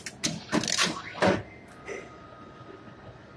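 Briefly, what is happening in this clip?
Automatic wire harness taping machine's mechanism clattering.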